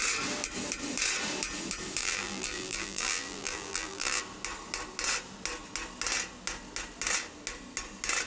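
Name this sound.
hammer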